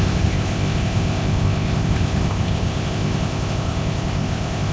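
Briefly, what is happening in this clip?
Cessna 172SP's four-cylinder Lycoming engine and propeller droning steadily at reduced power on final approach, heard from inside the cockpit.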